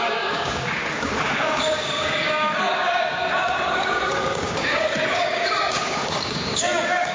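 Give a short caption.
Basketball game in an echoing sports hall: indistinct shouts and calls from players, with the ball bouncing on the court floor now and then.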